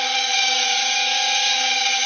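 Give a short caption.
FPV quadcopter's brushless motors and propellers whining at a steady pitch, picked up by the onboard camera's built-in microphone.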